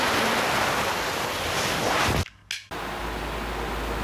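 Loud hiss of television static that starts abruptly, eases slightly and cuts off about two and a half seconds in with a click, followed by a second click and a fainter steady hiss with a low hum.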